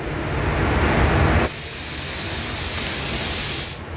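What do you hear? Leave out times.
Gravity-feed compressed-air paint spray gun hissing as it sprays paint onto motorcycle parts, broken by many brief breaks between passes, with a few louder stretches.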